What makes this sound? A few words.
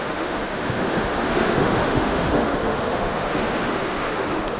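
ocean waves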